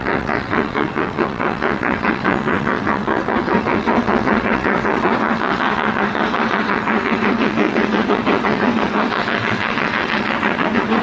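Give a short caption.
BR Standard Class 9F 2-10-0 steam locomotive working hard with a train of coaches. Its two-cylinder exhaust beats come fast and even, growing louder as it approaches.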